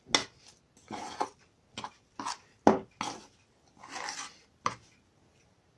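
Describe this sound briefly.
A utensil stirring and mashing soft curd-cheese and flour dough in an enamel bowl, with irregular clicks, taps and scrapes as it knocks against the bowl's sides.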